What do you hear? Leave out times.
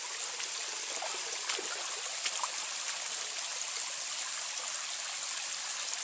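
Shallow rocky creek running over small rock ledges.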